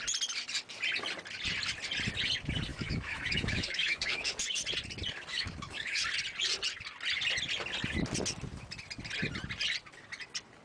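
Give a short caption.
A group of budgerigars chattering and squawking with no let-up, several birds calling at once.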